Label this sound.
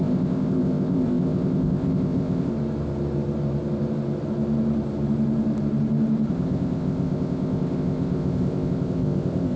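cat chewing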